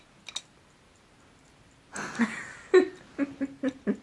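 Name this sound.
human voice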